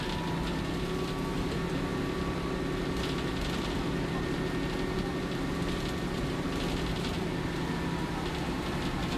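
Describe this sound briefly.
Cabin sound of a Leyland Olympian double-decker bus under way: its Cummins LT10 diesel engine and ZF Ecomat automatic gearbox run continuously, their note rising and falling in pitch as the bus moves, while the low rumble shifts up and down in steps. Light rattles come from the body and fittings.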